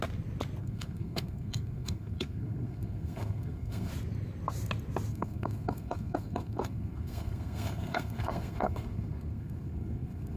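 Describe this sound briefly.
Wooden pestle pounding in a small wooden mortar, crushing red chili peppers and garlic.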